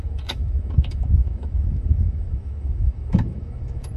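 Socket wrench loosening spark plugs on a jet ski engine: a few scattered metallic clicks and clinks, the sharpest about three and a half seconds in, over a low steady rumble.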